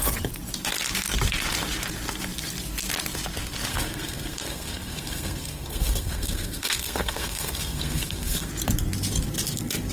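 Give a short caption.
Hands crushing and crumbling dyed gym chalk pieces and powder: irregular dry crunches and crackles with soft powdery rustling between them, and a few louder crunches scattered through.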